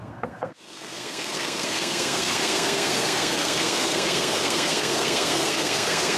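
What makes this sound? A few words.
rain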